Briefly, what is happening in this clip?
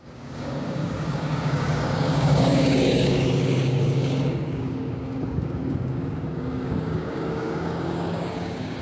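Car engines running at low speed.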